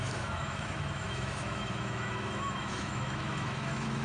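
A steady low mechanical hum, like an engine running, with a few faint clicks and rustles from a taped parcel being handled.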